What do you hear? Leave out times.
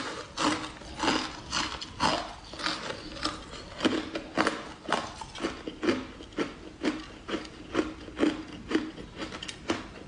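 Close-up crunching of ice.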